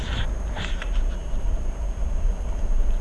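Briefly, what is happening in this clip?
Steady low hum of the recording background, with a few short soft clicks and taps of a computer keyboard and mouse as an entry is made into a form field.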